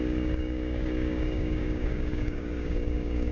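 Kawasaki Ninja 250's parallel-twin engine running at a steady pitch while the bike cruises through a corner, over a heavy low rumble of wind noise.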